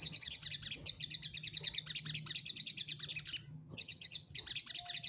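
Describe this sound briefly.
Male olive-backed sunbird singing: rapid, high-pitched twittering trills in long runs, broken by short separate chips and brief pauses.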